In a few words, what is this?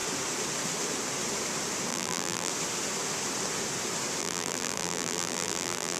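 stream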